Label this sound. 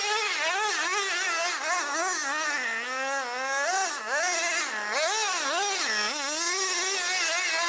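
nitro RC car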